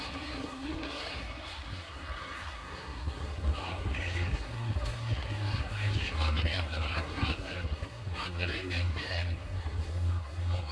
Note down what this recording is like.
karnevalszug mit balkonanimateur in ratingen am rosenmontag, project: social ambiences/ listen to the people - in & outdoor nearfield recordings